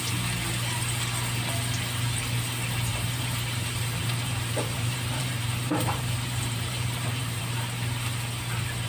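Steady low hum with a faint even hiss, and one sharp knock a little after the middle.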